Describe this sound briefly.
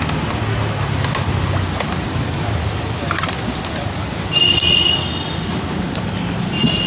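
Scattered light clicks and taps of metal parts being handled as a pressure washer pump's pressure-retaining valve is pressed back into its housing, over a steady low hum. Late on come two brief high-pitched tones.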